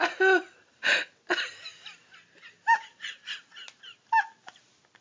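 A woman laughing uncontrollably: loud breathy bursts of laughter, then high squeaky gasps and squeals that trail off about a second before the end.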